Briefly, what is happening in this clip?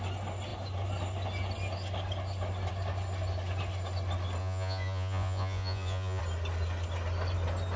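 Heavy diesel earthmoving machinery running steadily, a low engine hum under continuous metallic clatter and scattered clanks.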